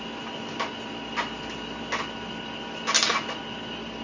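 A flannel cloth rubbing over the glass of a small makeup mirror: a few faint wiping strokes, then a short, louder rustle of handling a little after three seconds in, over a faint steady hum.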